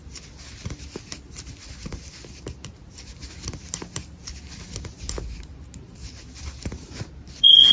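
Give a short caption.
Metal knitting needles clicking and scraping faintly, with soft rustling of wool yarn, as a row of purl stitches is knitted.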